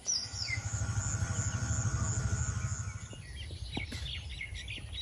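Rural ambience: small birds chirping over a low rumble. The rumble swells during the first three seconds, then fades.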